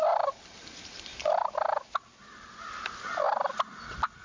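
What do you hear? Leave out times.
Turkey purrs made on a triple-reed batwing diaphragm call.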